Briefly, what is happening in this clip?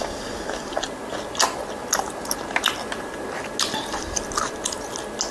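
Close-miked chewing of saucy rice cakes and chicken: scattered soft wet clicks and smacks.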